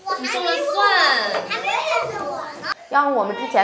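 Speech only: a young child saying in Mandarin "I planted garlic!" in a high voice. About three seconds in, a woman begins speaking in Mandarin.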